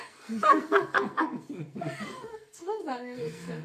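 A woman and a man laughing together, with a few spoken words mixed in.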